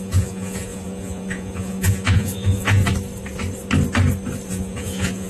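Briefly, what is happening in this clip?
Steel spoon pressing and smoothing a thick, sticky fudge mixture in a plastic tub, giving faint, irregular soft taps and scrapes. A low steady hum sits underneath.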